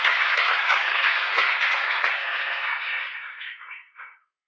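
Audience applause, a dense steady clapping that fades from about three seconds in and has died away by just past four seconds.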